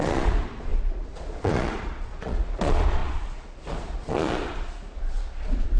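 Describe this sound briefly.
Aikido practitioners taking breakfalls on a mat.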